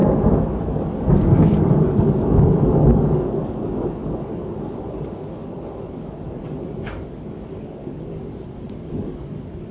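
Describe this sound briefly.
Thunder.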